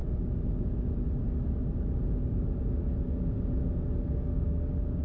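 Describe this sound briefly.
Alfa Romeo Giulia's 2.2-litre four-cylinder turbodiesel accelerating hard from a standstill on its original factory engine map. The engine note rises in pitch and drops back at each automatic upshift, with the shifts coming further apart as speed builds.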